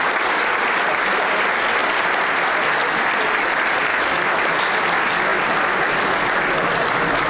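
Audience applauding with steady, dense clapping that cuts off suddenly at the very end.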